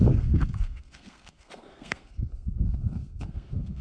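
Knit work gloves rubbing and scraping dirt off a freshly dug shell casing: rustling and handling noise, loudest in the first second, then quieter scattered small clicks and scuffs.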